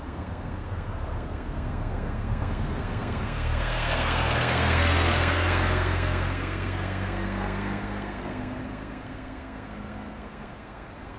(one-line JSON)
{"title": "Berlin: Vermessungspunkt Friedelstraße / Maybachufer - Klangvermessung Kreuzkölln ::: 12.01.2012 ::: 01:17", "date": "2012-01-12 01:17:00", "latitude": "52.49", "longitude": "13.43", "altitude": "39", "timezone": "Europe/Berlin"}